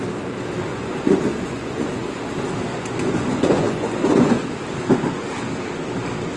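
Metro-North M8 electric multiple-unit railcar running at speed, heard from inside the car. A steady rumble is broken by a few short thuds of the wheels on the track, the loudest about four seconds in.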